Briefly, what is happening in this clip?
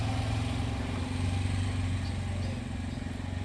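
A motor engine running steadily.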